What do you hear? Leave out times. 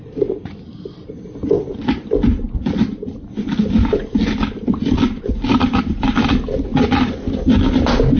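Blade cutting and sawing through pumpkin rind while carving a jack-o'-lantern face.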